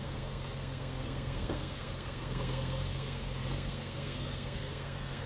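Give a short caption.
JCB 3DX backhoe loader's diesel engine running steadily while the backhoe arm works, its note swelling a little now and then.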